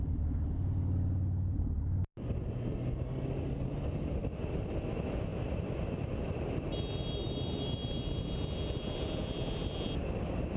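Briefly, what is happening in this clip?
Motorcycle riding at speed, recorded from the rider's helmet camera: engine running under a steady rush of wind noise.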